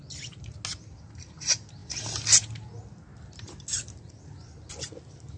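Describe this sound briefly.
People eating horn snails: short sucking slurps and clicks, scattered unevenly, as the snails are sucked out of their shells, over a low steady rumble.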